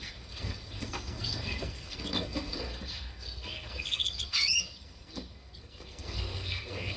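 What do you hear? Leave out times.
A mixed flock of canaries and small finches in an aviary, chirping and twittering without pause, with wings fluttering.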